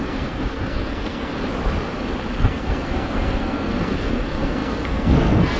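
Wind rushing over the camera microphone and the tyres of a mountain bike rolling on pavement, a steady low rumble with a few faint ticks and a louder swell about five seconds in.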